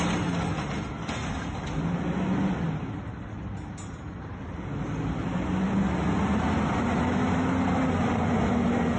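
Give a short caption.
Diesel engine of an automated side-loading garbage truck revving up and back down several times as it moves along the curb and works its lifting arm.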